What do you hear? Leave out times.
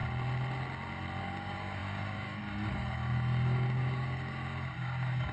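Classic racing sidecar outfit's engine running hard at speed, its pitch climbing and falling again and again with throttle and gear changes.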